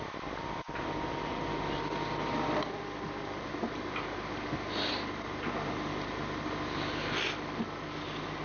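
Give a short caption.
Indistinct voices buried under a loud, steady hum and hiss from an old video recording's sound track, with a few short bursts of noise.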